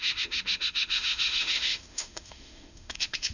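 Fast, even scratching strokes, like fingers scratching through fur. They pause shortly after the halfway mark, where one sharp click is the loudest sound, and resume near the end.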